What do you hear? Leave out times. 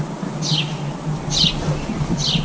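A bird calling.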